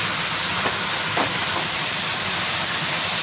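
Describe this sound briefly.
Wet drumstick (moringa) leaves with a little added water steaming and sizzling in a hot pan, a steady hiss with a few light clicks.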